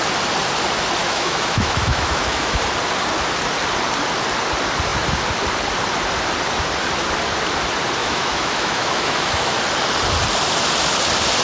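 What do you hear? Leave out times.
Steady rush of flowing water from a shallow stream below a waterfall.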